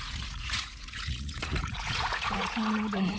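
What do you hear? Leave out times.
Water poured from a cooking pot, splashing and trickling over a heap of swimming crabs as they are rinsed clean in shallow water.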